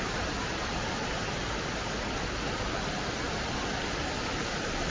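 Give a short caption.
Steady splashing of a plaza fountain's water jets.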